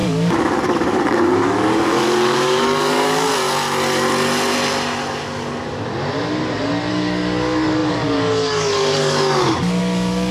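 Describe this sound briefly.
Drag-race car engine at full throttle, its pitch climbing and dropping back at each gear change as the car runs down the strip. After two abrupt cuts, race engines keep revving at a higher, unsteady pitch.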